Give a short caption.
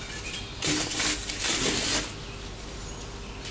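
A galvanized sheet-metal chimney tube set down over lumps of charcoal in a brick grill to draw the fire: short spells of scraping and crunching of metal on charcoal.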